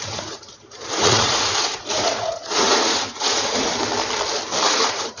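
Butter paper rustling and crinkling in a run of short bursts as hands fold and press it over a chicken.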